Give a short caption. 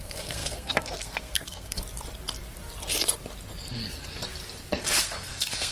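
Close-miked eating of fried duck and crisp fried crumbs by hand: crunching and chewing, a steady run of small crackles with a few louder crunches.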